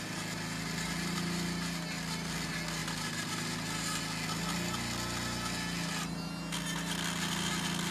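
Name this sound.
rotary tool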